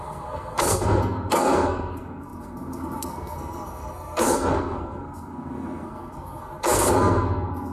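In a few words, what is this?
gunshot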